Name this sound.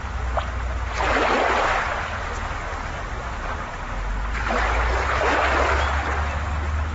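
waves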